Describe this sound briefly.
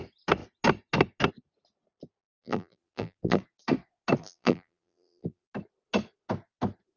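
An axe head striking a wooden driving block, driving a bent wooden rib down into place inside a birch bark canoe.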